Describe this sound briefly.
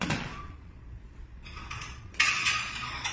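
Kitchenware knocking and clinking: bowls set down beside the stove and a metal ladle against an aluminium pot.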